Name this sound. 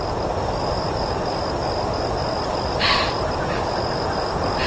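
ambience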